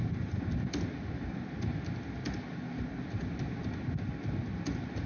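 Computer keyboard keys clicking at an irregular pace as a word is typed, over a steady low rumble of background noise.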